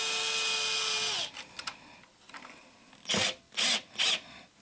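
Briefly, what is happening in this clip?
Cordless drill-driver driving a screw into a plastic part.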